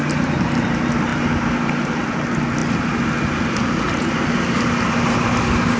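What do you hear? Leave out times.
A motorboat's engine droning steadily across the water, with wind rumbling on the microphone.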